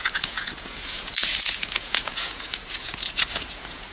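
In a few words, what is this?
kindling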